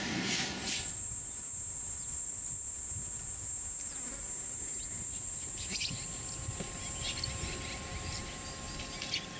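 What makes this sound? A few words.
insect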